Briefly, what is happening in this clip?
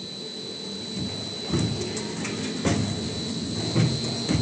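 Plastic bottle blow moulding machine running through its cycle: a steady hum with a high whine under it, clunks of the mould and clamp moving, and several short, sharp blasts of compressed air hissing out.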